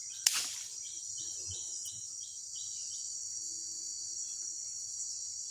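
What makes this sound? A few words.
insects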